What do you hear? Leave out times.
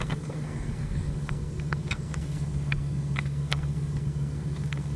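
Ford F-450 crane truck's engine running steadily.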